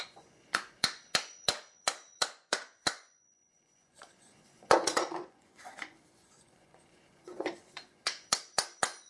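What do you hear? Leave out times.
A small hammer tapping a wooden plane's wedge and iron to seat and loosen them.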